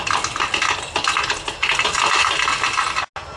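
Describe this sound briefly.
Whole spices, mostly peppercorns, cumin and fennel seeds, poured from a plate into a stainless-steel mixer-grinder jar, pattering and rattling against the steel.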